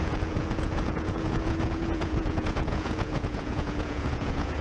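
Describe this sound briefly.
Sport motorcycle engine running hard at track speed, heard through an onboard camera with wind rushing over the microphone. The engine note holds fairly steady.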